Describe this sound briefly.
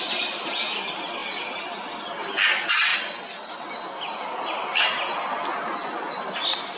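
Forest birds calling: many short, high chirps and trills, with a few louder, sharper calls scattered through.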